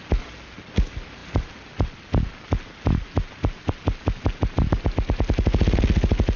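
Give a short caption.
Male ruffed grouse drumming with his wings on a log.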